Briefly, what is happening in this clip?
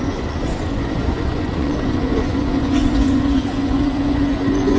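Motorcycle riding, heard through a microphone inside the rider's helmet: a steady rumble of wind and road noise with the engine running.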